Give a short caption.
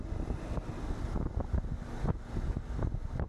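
Wind buffeting the microphone over steady vehicle engine and road noise, as heard while riding through traffic.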